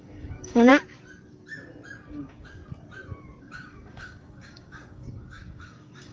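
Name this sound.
animal call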